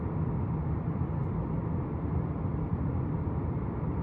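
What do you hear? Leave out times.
Steady in-flight cabin noise of an Airbus A320-214, heard from a window seat over the wing: the even hum of its CFM56 turbofan engines mixed with the rush of air past the fuselage, with a faint steady whine in it.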